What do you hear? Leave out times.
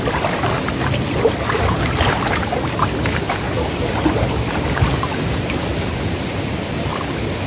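Small lake waves lapping and splashing against shoreline rocks among reeds.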